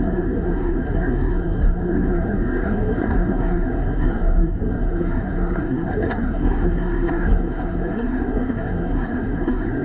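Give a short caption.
Steady rumbling ride noise and wind buffeting on a camera moving along a dirt trail.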